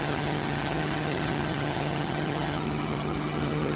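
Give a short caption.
John Deere compact tractor running a PTO-driven Baumalight stump grinder into a stump.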